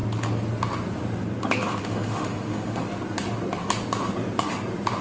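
Light, uneven clicks and scrapes of a small spoon scooping soft, melted ice cream out of a paper cup, over a steady low hum.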